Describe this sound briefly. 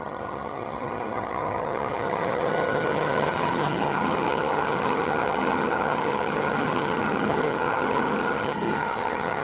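Electric multiple-unit train running through the station.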